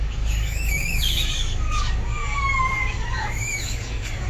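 Small birds chirping and calling, with a couple of drawn-out, slightly falling whistled notes about two seconds in, over a steady low rumble.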